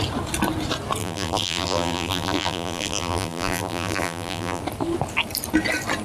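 Close-up mouth sounds of a person chewing rice and pork curry: soft, wet chewing clicks and lip smacks repeating irregularly, with light squelching as fingers mix rice and gravy on a metal plate.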